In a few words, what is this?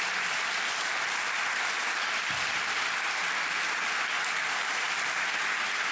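applause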